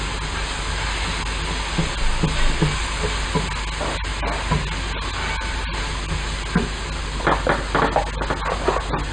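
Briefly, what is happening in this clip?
Diced vegetables sizzling in a frying pan as a wooden spatula stirs and scrapes through them.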